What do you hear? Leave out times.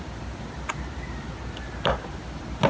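A few short, sharp clicks of small plastic parts being handled and fitted together at the wrist.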